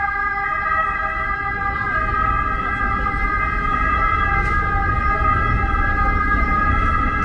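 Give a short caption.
A siren-like alarm sounding continuously as a steady, unwavering chord of several high tones, over low street rumble.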